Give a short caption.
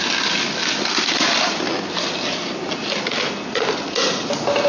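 Large knife cutting through the scaly skin and flesh of a giant bluefin tuna on a wooden board.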